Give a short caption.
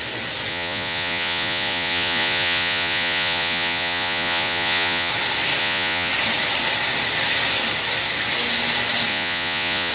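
Tomatoes sizzling in hot spiced oil in a pot on a gas burner.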